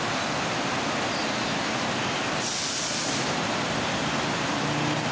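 Steady outdoor background hiss, with one short, sharper hiss lasting under a second near the middle and a faint low hum near the end.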